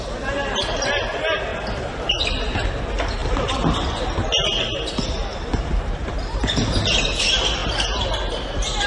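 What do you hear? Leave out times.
A basketball bouncing on a hardwood court as it is dribbled in live play.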